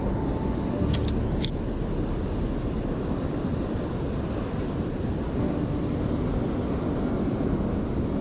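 Steady rushing outdoor noise, heaviest in the low end, with no breaks or distinct events.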